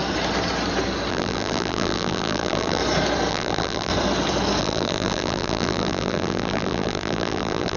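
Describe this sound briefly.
HO scale model train running past: the steady hum of its electric motor and the rolling of its wheels on the track, with a few sharp clicks scattered through.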